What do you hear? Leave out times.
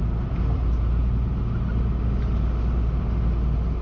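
Truck engine running at low speed with a steady low rumble while the truck manoeuvres up to a loading dock.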